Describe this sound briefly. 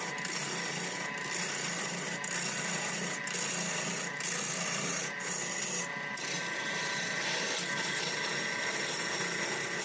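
Turning gouge cutting into a large wooden log spinning on a wood lathe: a continuous rough, hissing scrape of wood being shaved away, broken by brief gaps when the tool eases off.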